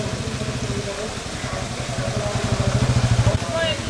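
Motorcycle engine running as it rides past close by, its rapid exhaust pulses growing louder before cutting off suddenly near the end.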